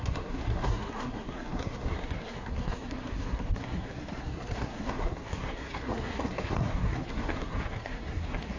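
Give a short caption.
Scott Spark full-suspension mountain bike rolling fast over a rough dirt trail strewn with dry leaves and stones.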